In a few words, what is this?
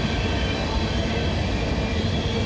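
freight train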